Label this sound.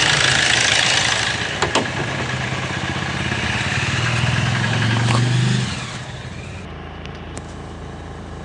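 car engine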